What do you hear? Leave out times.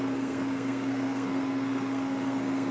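A machine motor humming steadily, with one strong low tone over an even hiss and no change in speed.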